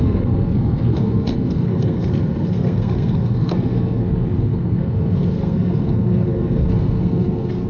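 Party boat's engine running with a steady low rumble, with a couple of sharp knocks about a second and a half and just under four seconds in.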